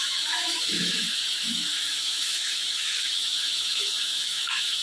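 A plastic jar is handled and its screw lid twisted open: a few soft knocks, ratchety clicking, and one sharp click near the end, over a steady hiss.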